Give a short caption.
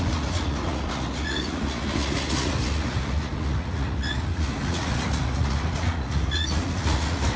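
Double-stack intermodal freight train's well cars rolling past close by: a steady heavy rumble of steel wheels on rail with clickety-clack over the joints.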